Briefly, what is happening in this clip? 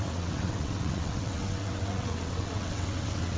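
Tractor-driven NJT multicrop thresher running steadily under load as crop stalks are fed in, together with the tractor engine powering it: a loud, continuous low hum that swells slightly now and then.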